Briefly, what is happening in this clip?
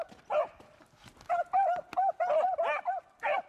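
A pack of beagles baying in quick, overlapping yelps as they run a rabbit's track.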